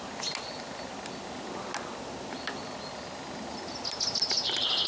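A small songbird singing fast, high chirps and a rapid trill that start about four seconds in, over faint outdoor background with a few sharp clicks earlier on.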